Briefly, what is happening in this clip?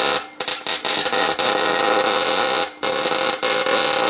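Electric arc welding on a thin-walled ATV exhaust pipe: loud crackling, buzzing arc in short stop-start spells.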